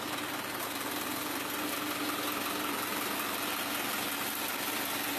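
An engine idling steadily, a constant low hum.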